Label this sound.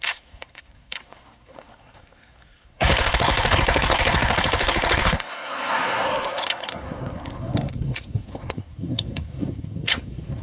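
submachine gun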